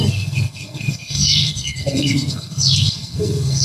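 Flour being sifted through a steel mesh sieve into a steel plate, a soft low rustle coming in patches as the sieve is shaken, with a sharp click at the very start. Short falling chirps, like a bird calling, repeat about once a second over it.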